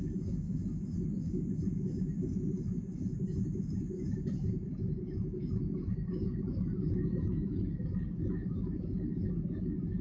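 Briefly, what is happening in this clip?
Steady low rumble of a standing locomotive's running machinery, heard close up at the coupling.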